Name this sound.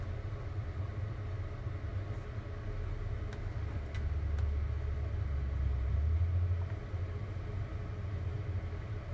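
saucepan stirring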